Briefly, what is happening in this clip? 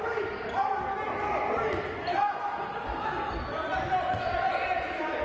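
Basketball game in a gymnasium: a ball bouncing on the hardwood court amid continuous shouting and chatter from players and the bench, echoing in the large hall.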